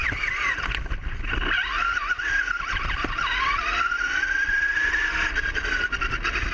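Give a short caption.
Traxxas Rustler RC car's motor and drivetrain whining, the pitch rising and falling again and again as the throttle changes, over a steady low rumble from the wheels and the ride.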